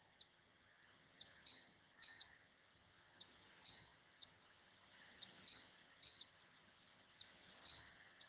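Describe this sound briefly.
Piezo buzzer driven by an Arduino Uno, switched on and off by the sketch, giving short, high-pitched ticks that each ring briefly. They come in a repeating pattern: a single tick.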